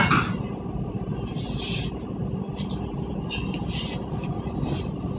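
Steady high-pitched chirring of crickets in the background, with the rustle of cotton suit fabric being unfolded and laid out a few times.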